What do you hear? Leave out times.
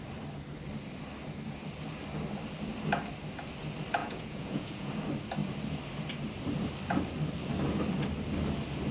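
KayakPro SUP ergometer being paddled.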